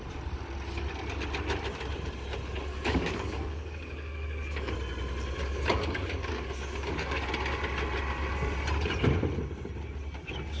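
Garbage truck engine running at a steady low idle, with a few scattered clanks and a whine rising in pitch near the end.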